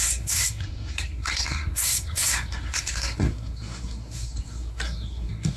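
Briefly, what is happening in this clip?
Aerosol spray paint cans hissing in many short, quick bursts as dark and light green are dabbed on in gradients, over a steady low hum.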